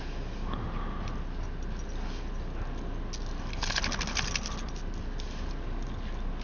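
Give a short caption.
Labrador retrievers moving through snow.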